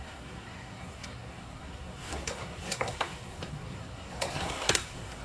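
A few faint clicks and taps, in two small clusters about two and four and a half seconds in: the plastic clamps and cord of a small battery charger being handled.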